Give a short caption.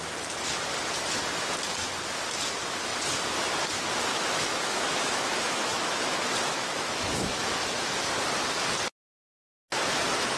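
Heavy tropical rain pouring steadily onto an open parade ground.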